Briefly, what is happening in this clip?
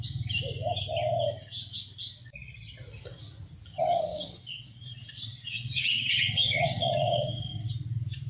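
Birds chirping.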